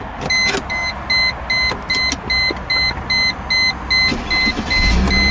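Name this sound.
car engine start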